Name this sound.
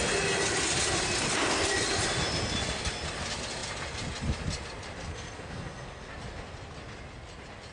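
freight train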